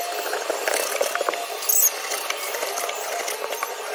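A dull kitchen knife sawing through raw pork belly on a plastic cutting board, with a few sharp knocks of the blade against the board.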